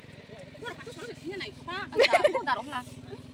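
People talking over the steady low hum of a small engine running.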